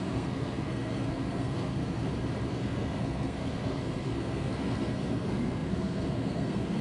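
Steady low drone of a standing NJ Transit Arrow electric multiple-unit rail car, its onboard equipment running, with a few faint steady hums in it.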